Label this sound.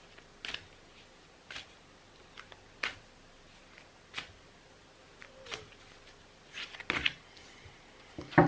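playing cards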